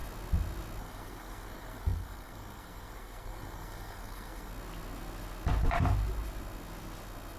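Electric iron being pressed and shifted on fabric over a padded table to fuse iron-on interfacing, with a couple of soft knocks, then a louder short clatter about five and a half seconds in as the iron is lifted and set down.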